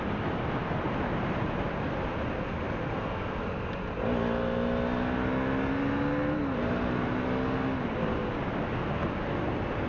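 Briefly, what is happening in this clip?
Wind noise on a riding motorcycle's microphone, with the KTM Duke 390's single-cylinder engine underneath.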